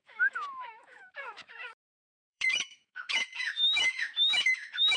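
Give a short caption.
Female grey francolin (teetar) calling.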